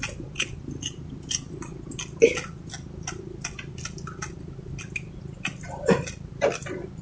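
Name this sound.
bait handling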